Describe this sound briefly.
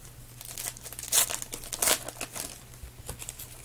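Baseball card pack wrappers being torn open and handled: irregular crinkling and crackling with tearing of the wrapper.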